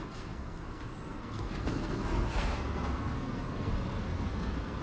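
A sharp click right at the start, then a steady low rumble of outdoor road noise.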